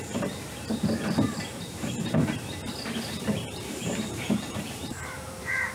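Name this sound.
crow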